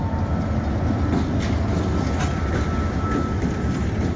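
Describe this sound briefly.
Diesel freight locomotive horn sounding its grade-crossing warning.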